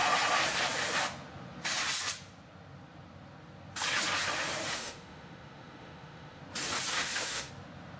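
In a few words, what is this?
air blowgun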